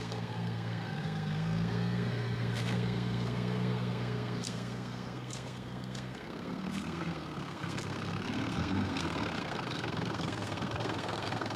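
Small Johnson two-stroke outboard motor running steadily, pushing a rowboat across calm water. About six seconds in, its steady tone gives way to a rougher, noisier sound.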